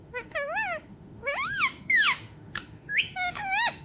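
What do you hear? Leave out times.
Rose-ringed (Indian ringneck) parakeet calling: a string of short squawks whose pitch bends up and down.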